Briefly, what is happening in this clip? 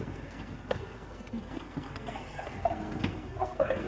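Indistinct room noise from a seated audience: faint murmuring with scattered knocks and shuffling, over a steady low hum.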